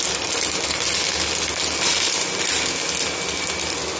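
Rolled egg omelette frying gently in a little oil in a nonstick pan: a soft, steady sizzle with scattered faint crackles.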